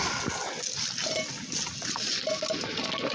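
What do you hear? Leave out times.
Boiled whole corn being scooped out of a steel drum with a metal pan: water sloshing and dripping.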